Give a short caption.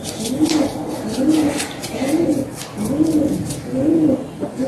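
A pigeon cooing faintly in the background.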